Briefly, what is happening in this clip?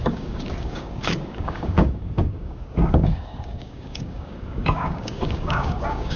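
A small dog barking and yipping in short bursts.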